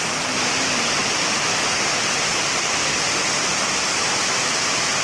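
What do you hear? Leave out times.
Heavy downpour: a loud, steady hiss of rain with no let-up.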